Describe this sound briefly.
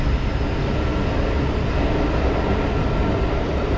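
Diesel railcar running steadily along the track: a continuous low engine and wheel rumble with faint steady tones on top.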